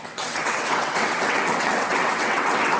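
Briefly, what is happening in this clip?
The last held chord of a viola da gamba and lute fades away.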